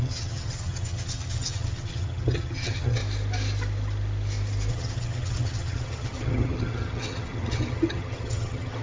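Salt being sprinkled onto boiled potato cubes in a steel pot: a light patter of fine grains landing, densest in the first few seconds, with a little more near the end.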